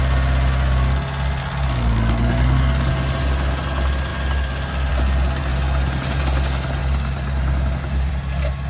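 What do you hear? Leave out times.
Heavy diesel engines of earthmoving machinery running steadily in a deep, continuous rumble.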